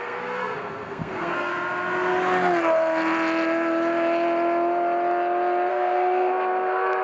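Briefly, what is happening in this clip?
Ferrari 348's 3.4-litre V8 engine accelerating hard, its pitch climbing in long pulls broken by sudden drops at gear changes.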